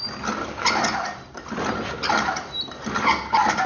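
Traditional fibreglass-laminated bow being drawn and let down several times in a row to exercise the limbs before its draw weight is checked: a repeating series of rustling strokes with short squeaks.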